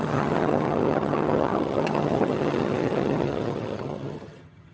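Outdoor street noise: passing traffic with wind on the microphone, fading out about four and a half seconds in.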